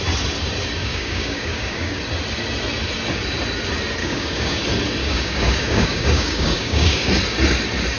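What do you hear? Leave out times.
Freight train rolling past.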